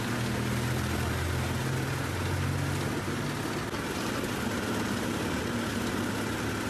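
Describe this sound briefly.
Sugarcane juice press running steadily, its motor turning the ridged steel rollers as cane stalks are crushed between them.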